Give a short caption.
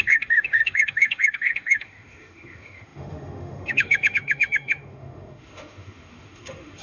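Yellow-vented bulbul (trucukan) calls.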